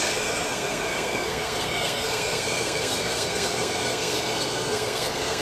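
Electric nail drill (e-file) spinning a sanding cap against callused skin on the sole of a foot, filing the callus down: a steady high-pitched whine over a sanding hiss.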